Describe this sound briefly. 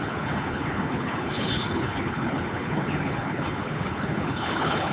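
Steady rushing wind and river water noise.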